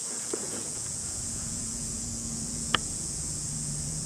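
Steady high-pitched drone of insects, with one sharp click about three seconds in and a faint low hum joining partway through.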